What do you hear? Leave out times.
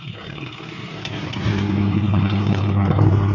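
Toshiba washing machine's timer knob turned with a few sharp clicks.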